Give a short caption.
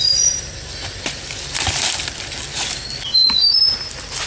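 Dry leaf litter rustling, with irregular knocks and thuds as round tubers are picked up from the forest floor and dropped into a woven basket. A bird gives short rising chirps, quieter, about half a dozen times.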